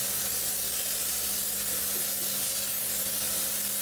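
Car-wash hose sprayer with a blue canister attachment, spraying a fine mist in a steady loud hiss, over a faint steady low hum.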